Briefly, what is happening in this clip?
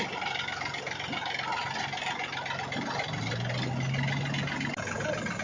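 Diesel engines of a JCB 3DX backhoe loader and a Mahindra tractor running at work.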